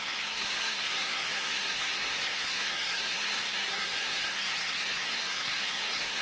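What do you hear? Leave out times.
Sawmill machinery running steadily, a constant hiss with a low hum, idling while a log is loaded and not cutting.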